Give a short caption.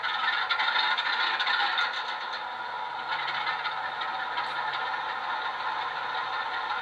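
A model locomotive's DCC sound decoder playing a recorded Class 45 diesel with its Sulzer 12LDA28 engine.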